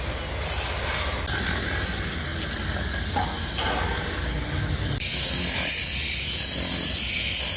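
Outdoor work-site noise from a fence-building job: a steady low engine-like rumble with occasional knocks and clatter of hand tools. It changes abruptly a few times.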